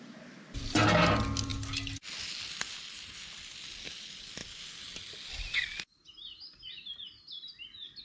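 A loud burst of noise about half a second in, then a steady hiss with faint crackles, typical of meat sizzling over a fire. After it cuts off, small birds chirp in quick repeated calls.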